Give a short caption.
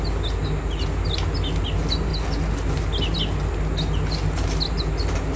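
Many short, high chirps from birds, coming thick and irregularly throughout, over a steady low hum.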